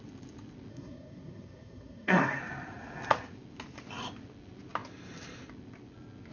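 A man's sigh about two seconds in, its pitch falling, then a sharp click and a few fainter clicks and taps as he handles a small package he cannot get open; otherwise near silence.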